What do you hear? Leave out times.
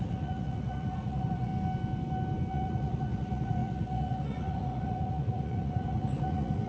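Railway level-crossing warning alarm sounding one unbroken high tone, over the steady rumble of motorcycle and car engines at the crossing.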